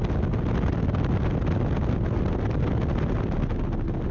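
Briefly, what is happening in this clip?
Motorcycle riding at road speed, its engine running under a steady rush of wind on the microphone.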